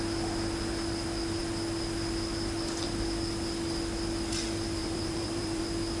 Plaça Mercat, La Pobla Llarga, Valencia, España - Un grillo campestre y animales nocturnos una noche de verano
Noche en La Pobla Llarga acompañada del sonido de un grillo. Los cantos de los grillos solo los hacen los machos y los producen frotando sus élitros (alas anteriores), por su sonido creo que es un grillo campestre [Gryllus Campestris]. Se capta también el sonido de un murciélago a partir del minuto 1:34 aproximadamente. También se escucha a un perrillo en una terraza que mueve algunos objetos que reverberan un poco en las paredes. Y como buena noche calurosa de verano... también se escuchan las tecnologías humanas; algún coche pasar y el motor de un aire acondicionado.
Animales nocturnos en un paisaje sonoro de pueblecito humano.